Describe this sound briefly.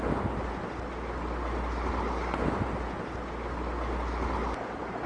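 Sea waves washing against a rocky shore.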